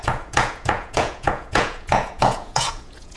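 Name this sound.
spoon and bowl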